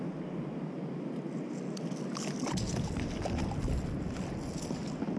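Steady rush of fast river current and whitewater around a kayak. A cluster of sharp knocks and clicks comes about halfway through, with one more sharp knock near the end.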